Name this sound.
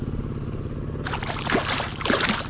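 motor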